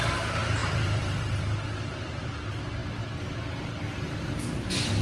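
Steady low background rumble, with a short rustle about four seconds in.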